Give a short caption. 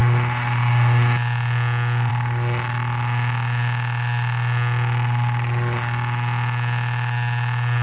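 Twin engines and propellers of a Piper PA-31-350 Navajo Chieftain droning steadily in flight, heard inside the cockpit, with a deep steady hum from the propellers. The sound is coarse and buzzy from the camera mount vibrating.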